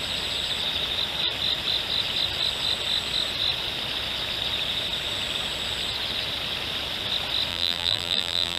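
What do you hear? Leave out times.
Insects singing in a steady outdoor chorus.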